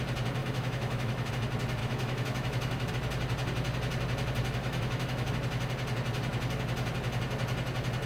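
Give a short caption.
1990s Holmes 20-inch box fan, made by Robeson, running steadily with a low motor hum and a rattle: its blade is warped and its housing is loose.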